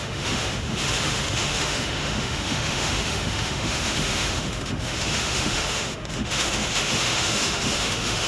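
Heavy rain pounding on a moving car's windshield and roof, heard from inside the cabin: a steady, loud hiss with a low rumble underneath.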